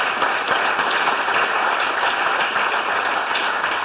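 Audience applauding: many hands clapping in a dense, steady run.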